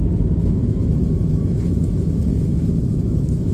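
Steady low rumble of a Boeing 737 MAX 9's CFM LEAP-1B engines and airflow heard inside the passenger cabin.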